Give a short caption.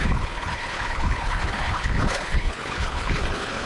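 A Kawasaki Z900's inline-four engine on the move at low speed, heard from the rider's seat over a heavy, uneven low rumble while the bike crosses a rough, broken road surface.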